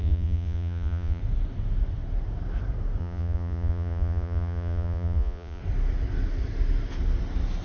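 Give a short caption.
Wind buffeting the microphone on a moving ferry's open deck.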